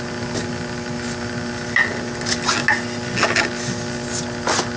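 Handling noise from a walnut gunstock being held and pressed by hand: a handful of short, light clicks and taps over a steady electrical hum.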